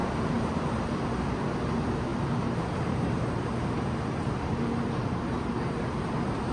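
Steady rushing background noise of a high-speed rail station platform, with a faint low hum underneath.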